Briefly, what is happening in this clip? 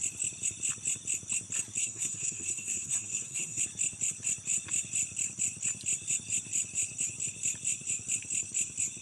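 Night chorus of crickets chirping in a fast, steady pulse, with a lower rhythmic pulsing beneath and a few faint clicks.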